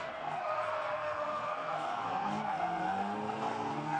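Drift cars sliding sideways under throttle: engines revving with a shifting pitch over a steady squeal of tyres spinning and sliding on the asphalt.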